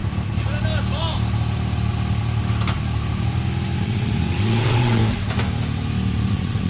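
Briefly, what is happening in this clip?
Side-by-side UTV engine running steadily at low revs under load while crawling up a rock ledge.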